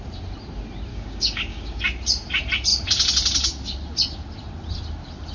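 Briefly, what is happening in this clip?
Small birds chirping.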